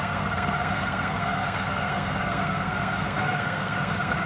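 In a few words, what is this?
motorcycle engine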